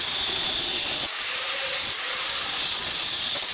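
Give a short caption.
Angle grinder with an abrasive cut-off wheel cutting through a hard steel rod.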